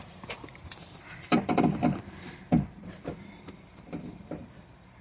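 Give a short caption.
Scattered plastic clicks and knocks of hands unclipping the wiring-harness clips inside a Fiat Bravo II door.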